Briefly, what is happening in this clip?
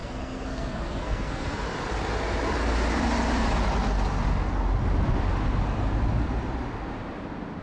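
Road traffic on a town street.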